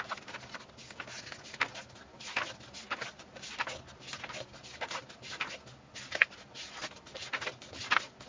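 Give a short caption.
Paper pages of a photobook being turned and smoothed flat by hand: a continuous, irregular run of short paper rustles and soft taps.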